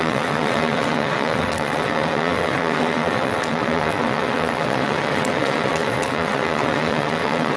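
A forge fire running at full blast: a loud, steady rushing noise with a low hum under it, and faint scattered ticks above.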